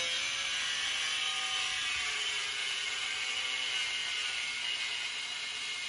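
Corded angle grinder with a cut-off wheel cutting through a Lexus IS300 steel subframe: a steady, loud grinding hiss with a faint whine that slowly drops in pitch as the wheel works along the cut line.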